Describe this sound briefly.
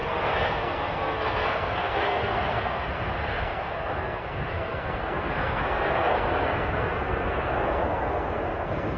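Boeing 777-200F freighter's GE90 turbofan engines on landing.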